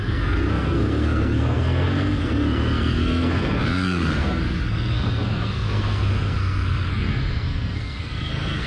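Motorcycle riding at road speed: a steady low engine drone with wind noise on the helmet microphone. Other motorcycles are riding close by, and there is a brief rise and fall in engine pitch about three and a half seconds in.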